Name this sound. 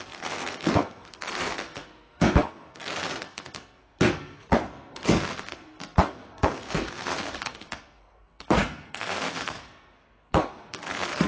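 firework barrage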